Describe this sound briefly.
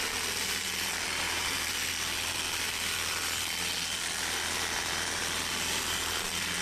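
Electric cattle clippers running steadily as they shear the long hair off the switch of a dairy cow's tail, a motor noise with a thin steady high whine over it.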